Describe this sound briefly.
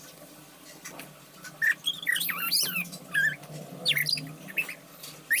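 Birds chirping.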